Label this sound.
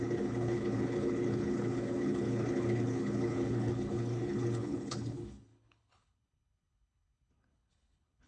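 drill press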